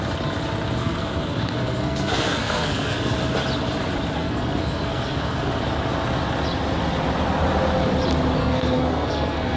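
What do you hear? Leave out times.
Steady outdoor rumble of motor vehicles.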